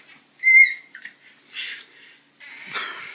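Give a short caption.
A baby's excited vocalizing.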